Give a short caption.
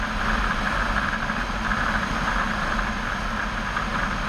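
Sport motorcycle riding at speed.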